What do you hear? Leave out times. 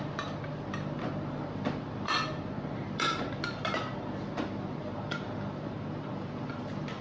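A spoon clinking against a small jar in irregular taps, each a sharp strike with a short ring.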